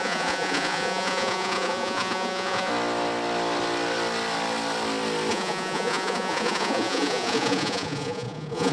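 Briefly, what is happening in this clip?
Square-body Chevrolet pickup's engine at full throttle pulling a weight-transfer sled.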